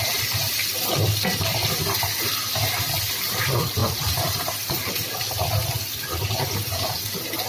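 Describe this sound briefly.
Garlic-ginger paste and whole spices sizzling in hot oil in a frying pan while being stirred with a wooden spoon. It makes a steady hiss with small scattered crackles and grows slightly quieter over the stretch.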